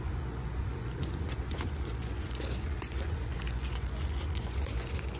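Fingers scraping, rubbing and tapping on a white cardboard AirPods Pro box while working its tight lid loose, with small scratchy handling sounds and two sharper clicks about three and five seconds in. A steady low hum runs underneath.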